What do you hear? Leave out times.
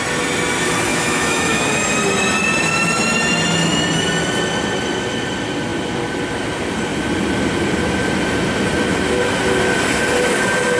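ČD InterPanter electric multiple unit accelerating along the platform.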